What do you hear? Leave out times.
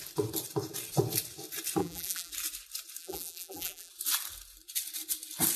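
Scissors cutting through tissue paper, with the thin paper rustling and crinkling as it is handled.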